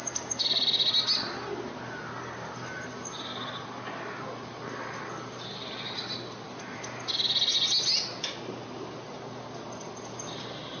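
Blue tit singing: about five phrases, each of three or four high, thin falling notes followed by a lower trill, repeated every two to three seconds.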